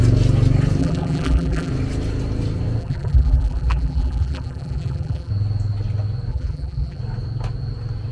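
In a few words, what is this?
vehicle engine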